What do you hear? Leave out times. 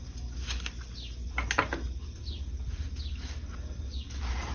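Light handling noise of woody desert rose cuttings and coarse sand: scattered small clicks, scrapes and rustles as stems are pushed into the sand and picked from a pile. Faint short chirps sound now and then over a steady low hum.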